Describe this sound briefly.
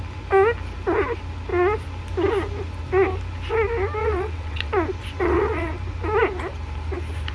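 Newborn Labrador puppies squeaking and whimpering while nursing on their mother: a string of short, high, wavering squeaks, several close together at times. A steady low hum runs underneath.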